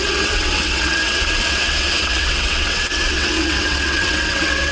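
Fendt 415 Vario tractor's engine running steadily as the tractor drives, its pitch gliding slowly up and down, heard through a camera mounted low on the tractor's front under a loud steady rush and low rumble.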